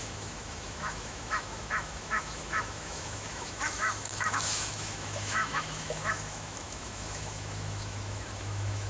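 Waterfowl calling: a run of five short honking calls about half a second apart starting about half a second in, then two more quick clusters of calls a few seconds later. A single sharp click comes in the middle, over a low steady hum.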